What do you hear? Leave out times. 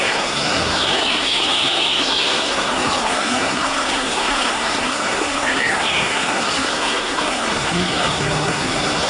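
Steady rushing noise of running water.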